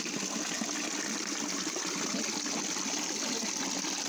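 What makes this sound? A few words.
stream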